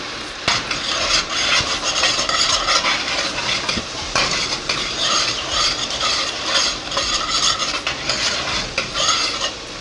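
A utensil stirring thick, simmering sauce in a stainless steel pan, a run of scraping strokes with an occasional click against the metal over a light sizzle. The stirring stops about nine and a half seconds in.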